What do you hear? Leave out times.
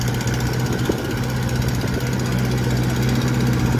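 Kubota L4508 tractor's diesel engine running hard as the tractor works through deep paddy mud, a steady drone growing slowly louder.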